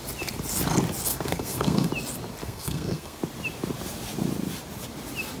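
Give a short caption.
Domestic tabby cat purring softly while being stroked.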